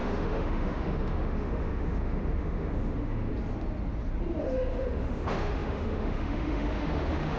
Soundscapes > Urban
20250513 0928 viaduct phone microphone
atmophere, field, recording